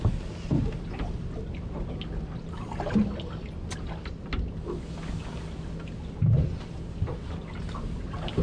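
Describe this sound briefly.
Water lapping and knocking against a small boat's hull over a steady low hum.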